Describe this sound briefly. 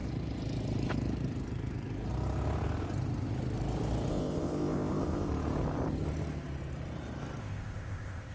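Quad bike (ATV) engine running on a dirt track, revving up and easing off so that its pitch rises and falls several times.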